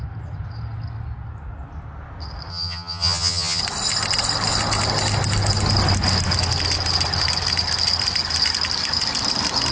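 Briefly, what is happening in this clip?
Insects singing in one steady high-pitched tone over a low hum.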